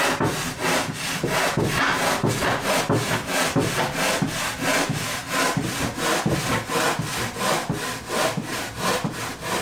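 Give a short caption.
Handsaw cutting through a rigid insulation board in rapid, even back-and-forth strokes; the board cuts really easily.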